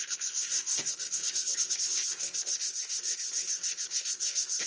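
A BlackBerry phone is rubbed face-down on a sheet of paper in rapid, evenly paced back-and-forth scrubbing strokes. Its stuck trackball is being rolled over the paper to wipe residue off it so it will scroll again.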